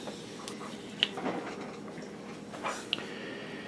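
Spring-loaded solder sucker (desoldering pump) and soldering tools handled over a circuit board while desoldering capacitors: two sharp clicks about two seconds apart among a few softer knocks, over a faint steady hum.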